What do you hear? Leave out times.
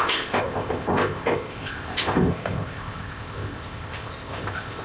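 Scattered metallic clanks and scrapes of hand tools working around the steel fuel tank of a 1977 VW bus.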